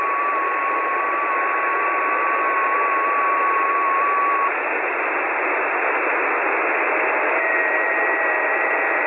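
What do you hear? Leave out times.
Shortwave receiver audio on the 12-metre amateur band: steady band hiss with FT8 digital-mode signals, thin steady tones.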